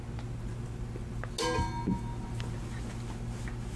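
A single sharp clink with a short ringing tone about one and a half seconds in, followed half a second later by a softer knock, over a low steady hum.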